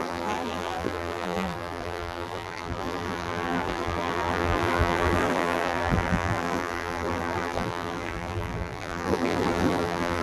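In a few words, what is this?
ocean waves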